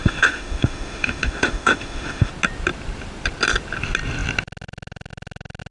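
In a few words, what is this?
handling gear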